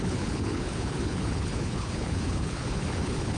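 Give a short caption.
Trümmelbach Falls' glacier-fed waterfall rushing through its rock gorge inside the mountain: a loud, steady roar of water.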